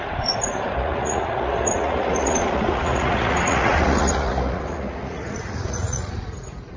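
A small flatbed truck drives past close by, its engine and tyre noise swelling to a peak about three and a half seconds in and then fading. A motorcycle's engine follows shortly after.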